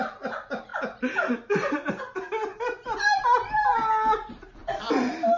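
Several people laughing and exclaiming over one another, a man's hearty laughter among them.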